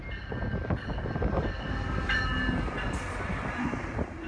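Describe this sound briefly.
GO Transit commuter train, a diesel locomotive leading bilevel coaches, running past at close range: loud low rumble of the engine and wheels on the rails.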